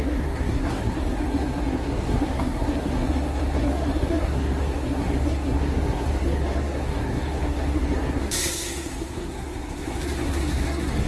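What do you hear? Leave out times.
Scania G-series truck's diesel engine idling steadily.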